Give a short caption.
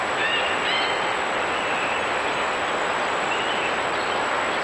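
Songbirds singing in the distance.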